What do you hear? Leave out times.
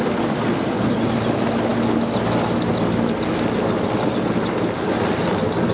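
Firefighting helicopter with a slung water bucket flying overhead, its rotor and engine running continuously, mixed with the voices of a crowd.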